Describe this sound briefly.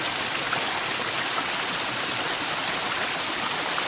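Waterfall, several cascades pouring into a plunge pool: a steady, even rush of falling water, heaviest in the hissing high end, with no let-up.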